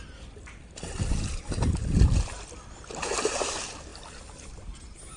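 A hooked toman (giant snakehead) thrashing at the surface: heavy low sloshing about a second in, then a short burst of splashing about two seconds later.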